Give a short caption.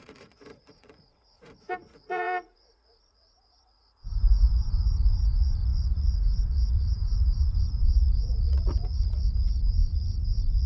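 Night-time outdoor ambience of crickets chirping steadily over a low, constant rumble like a running vehicle or traffic, with a few sharp clicks.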